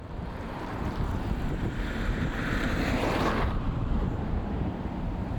Sound effects > Vehicles
Outdoor recording of a passing car on Malminkaari Road in Helsinki. Captured with a OnePlus 8 Pro using the built‑in microphone.